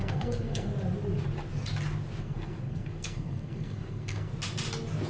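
Eating at a table: chopsticks and a fork clicking and scraping against a metal tray, with chewing between bites. There are about a dozen sharp, irregular clicks.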